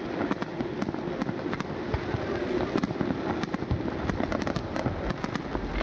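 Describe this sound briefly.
Fireworks display: aerial shells bursting in a dense, continuous run of crackles and bangs.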